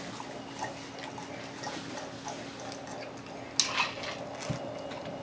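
Close-miked eating sounds of chicken wings being chewed, scattered small clicks and smacks over a faint steady hum, with one sharp click about three and a half seconds in and a soft thud about a second later.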